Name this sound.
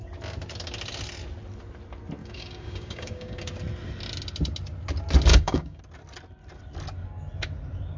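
thump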